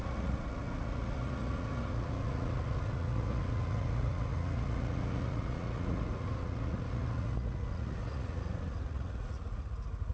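Polaris 570 ATV's single-cylinder engine running steadily while riding a trail. About seven and a half seconds in, the steady engine note drops away into a lower, pulsing beat, with a couple of light clicks near the end.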